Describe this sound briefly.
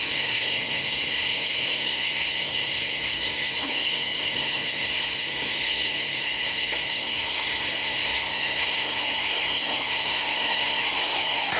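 Steady high hiss with faint steady tones.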